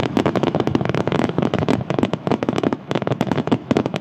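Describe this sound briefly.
Starmine firework barrage.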